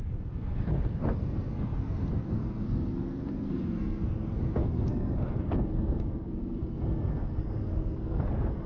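Wind buffeting the microphone of a camera on a moving e-bike, a steady low rumble. A low humming tone rises and falls in pitch through the middle, and a few sharp clicks come through.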